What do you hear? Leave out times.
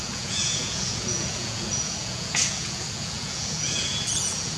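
Outdoor ambience.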